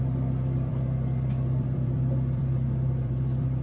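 Generator running with a steady low hum.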